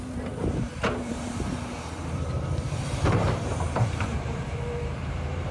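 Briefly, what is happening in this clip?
Caterpillar hydraulic excavator's diesel engine working under load as the bucket digs into a dirt pile, the engine note swelling and easing as the hydraulics work. Several clanks and knocks from the bucket and linkage come through over it.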